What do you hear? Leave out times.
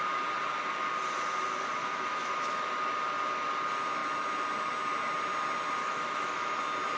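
Newag Griffin EU160 electric locomotive standing under power, its cooling blowers and converters giving a steady hum with a high whine.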